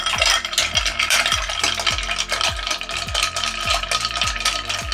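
Ice cubes clinking and swirling as a spoon stirs a cocktail with ice, a quick continuous run of small clicks and rattles: the drink is being stirred to chill and dilute it.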